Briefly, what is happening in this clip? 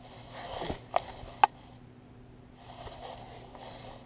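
A kitten rubbing and pawing against a GoPro camera, its fur scraping and rustling on the housing and on a fleece blanket. There are a few light clicks.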